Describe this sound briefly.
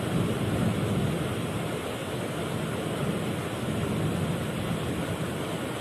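Heavy rain pouring down in a thunderstorm, a steady even hiss.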